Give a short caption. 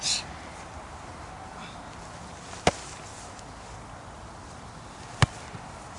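A football being kicked and caught.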